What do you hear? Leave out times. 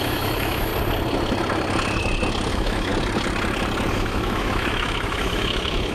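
Diesel engine of a ČKD T478-family (Class 749/751) locomotive working at the head of a passenger train, heard from a carriage window along with the wheels running on the rails, and with some wheel squeal on a curve.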